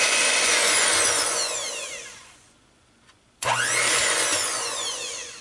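VonShef hand mixer's electric motor spinning its attachments at full speed, then winding down to a stop about two and a half seconds in. It is switched on again about a second later, whines up to speed, and winds down again near the end.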